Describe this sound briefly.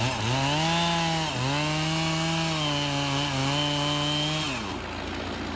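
Chainsaw cutting into the trunk of a large tree, its engine pitch dipping and recovering as the chain bogs in the wood.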